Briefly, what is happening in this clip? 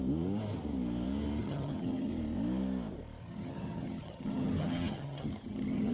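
Sherco enduro dirt bike engine revved up and down again and again, the throttle worked in short bursts as the bike claws up a steep rocky slope, with light clatter from the bike and stones.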